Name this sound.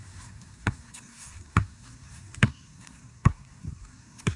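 ball bounce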